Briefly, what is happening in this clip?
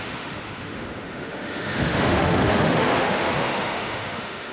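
Ocean surf.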